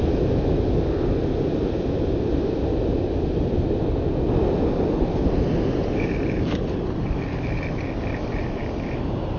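Steady wind rumble on the microphone over open water, with a faint, broken high tone coming in about six seconds in.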